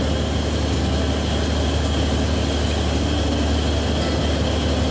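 Boat engine running steadily: an unbroken low drone with a fainter steady hum higher up.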